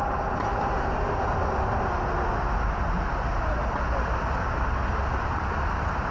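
Tennis racket strikes on a ball: a sharp pop from the near player's serve about half a second in, a fainter serve strike about three and a half seconds in, and a faint far return strike two seconds later. Underneath runs a steady low outdoor rumble.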